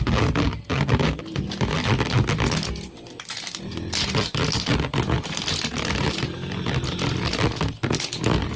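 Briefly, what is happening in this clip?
Irregular scratching, scraping and crackling noises in loud, dense bursts, broken by a few short quieter gaps.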